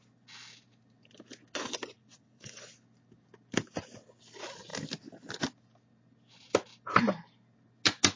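Packing tape on a cardboard box being slit with a small blade and torn: irregular scraping and tearing strokes with several sharp cardboard cracks as the flaps are pulled open near the end.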